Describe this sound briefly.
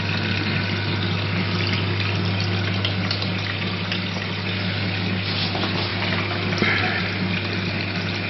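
Marine reef aquarium's water circulation: a steady trickling and splashing of water, over a constant low hum from the tank's pumps.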